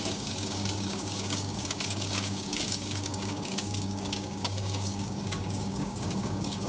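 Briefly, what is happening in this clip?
Industrial shredder or crusher running under load, with a steady low hum under dense, continuous crackling and snapping as material is crushed.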